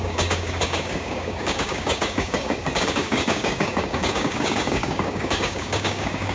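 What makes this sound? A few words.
train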